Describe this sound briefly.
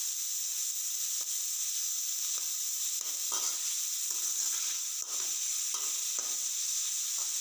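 Chopped onions sizzling in hot groundnut oil in a metal kadai, softening with salt, over a steady hiss.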